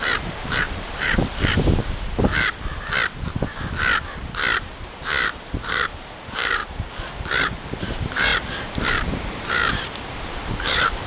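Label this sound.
raven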